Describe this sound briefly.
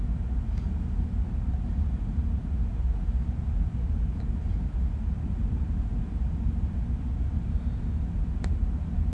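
Steady low background rumble of room noise picked up by the recording microphone.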